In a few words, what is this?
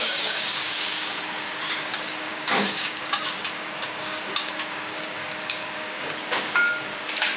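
griddle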